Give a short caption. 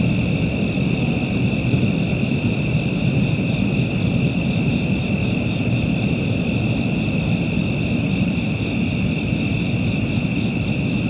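Night insect chorus, crickets and katydids trilling continuously at several high pitches, over a low steady rumble.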